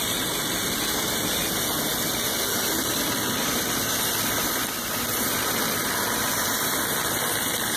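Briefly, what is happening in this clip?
Twelve HO scale Union Pacific model diesel locomotives running past on the track, a steady whirr of motors and wheels on rail.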